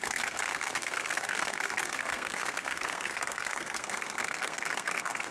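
A large crowd applauding, a dense patter of many hands clapping.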